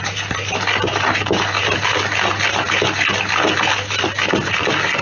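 Wooden stick stirring a stiff mix of grey grout and water in a small pot: a quick, uneven run of gritty scrapes against the pot's side and bottom.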